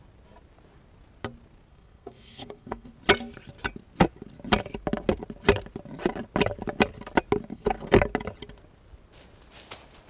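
Bamboo pole knocking and rubbing against a short bamboo sleeve set in the ground as it is worked into place: a quick, irregular run of knocks and clicks, some with a short ring, starting about three seconds in and lasting about five seconds.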